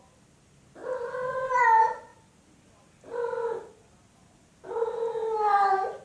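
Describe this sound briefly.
Female domestic cat in heat caterwauling.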